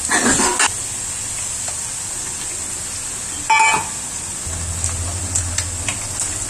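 Chopped onion and green chilli sizzling in oil in a frying pan, with a spatula scraping through them and a sharp tap on the pan about half a second in. A loud, short clink about three and a half seconds in, as an egg is cracked into the pan.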